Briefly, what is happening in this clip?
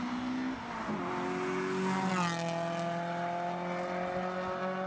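Toyota Celica's 2.0-litre four-cylinder 3S-GE Beams engine with a decat and Magnaflow exhaust, raspy, accelerating hard past.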